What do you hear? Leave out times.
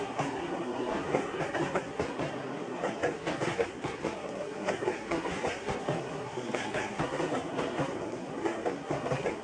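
Tokyo Metro 10000 series electric train pulling out and gathering speed past the platform.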